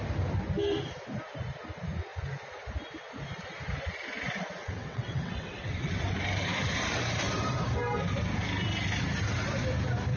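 Street traffic: vehicle engines running, with a short car-horn toot about a second in and a louder swell of passing-vehicle noise around the seventh second.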